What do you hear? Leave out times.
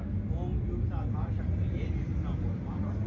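A voice chanting Hindu mantras, with a steady low rumble beneath.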